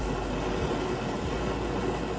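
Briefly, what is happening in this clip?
Brazing torch flame hissing steadily as a copper refrigerant line is brazed at the freezer compressor.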